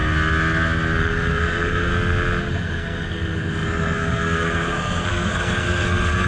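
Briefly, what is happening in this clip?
Yamaha MT-15's 155 cc single-cylinder engine running under way.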